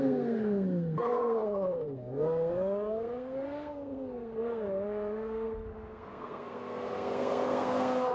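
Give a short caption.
BMW E60 M5's 5.0-litre V10 through an Eisenmann Race exhaust.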